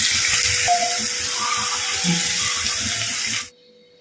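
Sliced onions frying in hot oil in a non-stick pan: a steady sizzle that stops abruptly near the end.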